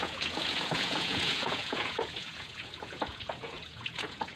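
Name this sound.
water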